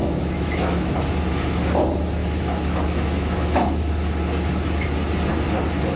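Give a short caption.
Heavy steel anchor chain clanking as it comes down into the chain locker while the anchor is heaved up, links knocking against one another in irregular clanks with small metallic pings, over a steady low machinery hum.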